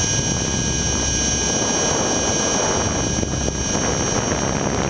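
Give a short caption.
Align T-Rex 600 ESP electric RC helicopter in flight, heard from a camera mounted on its frame. A steady high-pitched whine sits over rotor and wind noise.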